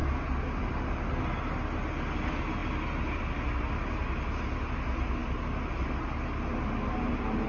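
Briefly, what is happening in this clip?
Sixth-generation teak-bodied Hong Kong double-deck tram running along its street tracks, heard from inside.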